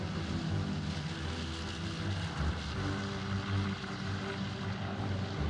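Boeing B-29 Superfortress's four radial engines at takeoff power during the takeoff roll and liftoff: a steady, loud, low drone with propeller noise.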